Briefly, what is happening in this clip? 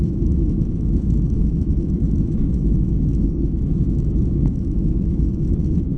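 Cabin noise from a window seat of a Boeing 737-800 moving on the ground: a loud, steady low rumble of its CFM56 engines and rolling gear, opening with a brief thump.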